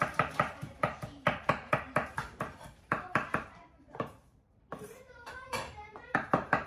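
Knife chopping fresh cilantro on a cutting board in quick runs of sharp strokes, about six a second. The chopping pauses about halfway through, then starts again.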